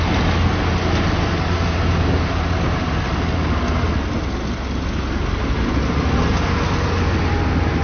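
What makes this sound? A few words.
diesel engine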